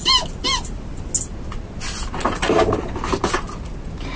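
Three short, high mouse-like squeaks in quick succession in the first second, then the soft rustle of a picture-book page being turned.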